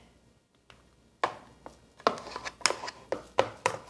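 A spatula scraping and knocking against the inside of a plastic food processor bowl while mixture is scooped out: irregular sharp knocks, two or three a second, starting about one and a half seconds in.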